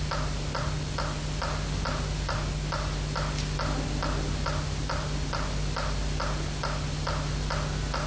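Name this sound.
metronome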